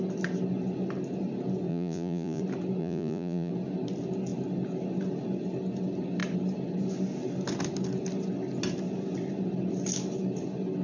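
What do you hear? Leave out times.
Garlic cloves being peeled by hand, with scattered faint clicks and crackles over a steady low machine hum.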